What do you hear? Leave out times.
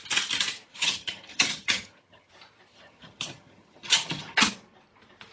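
Ratchet strap buckle being cranked to tighten the polyester webbing: its pawl clicks rapidly in two long runs.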